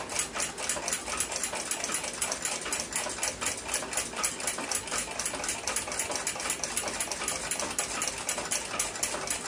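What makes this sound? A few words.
clock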